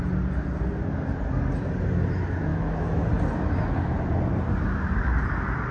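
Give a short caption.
Street traffic.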